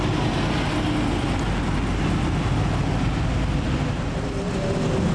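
KRL Commuter Line electric train rolling through a level crossing: a steady rumble, mixed with traffic noise from motorcycles waiting at the barrier.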